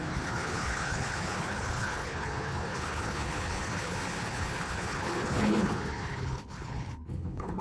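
Cordless drill running under load into the door's aluminum tubular frame, steady for about six seconds, loudest just before it stops, then a few light clicks.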